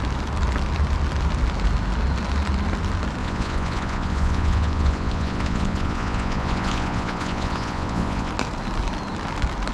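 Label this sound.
rain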